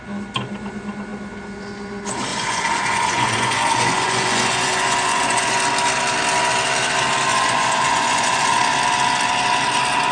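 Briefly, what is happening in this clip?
Anajet mp5i direct-to-garment printer running a machine cycle.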